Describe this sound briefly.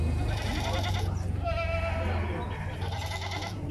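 Goats bleating several times in a row, each bleat with a quavering, wavering pitch.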